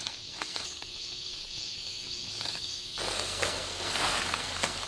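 Steady high insect chirring. About three seconds in it gives way to a denser hiss of rain with rustling and ticking from a nylon tent fly being handled.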